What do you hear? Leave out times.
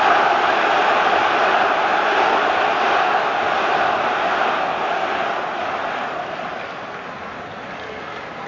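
Football stadium crowd cheering a penalty goal.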